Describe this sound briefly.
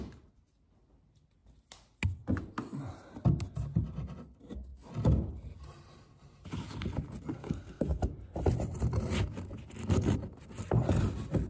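Bricks being pushed and wedged by hand into a gap in a brick wall: irregular scraping of brick against brick and mortar.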